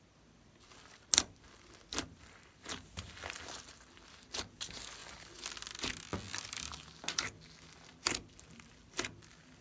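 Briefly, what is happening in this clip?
Hands squeezing and stretching glossy slime mixed with small foam beads, giving sticky squelches, pops and crackles.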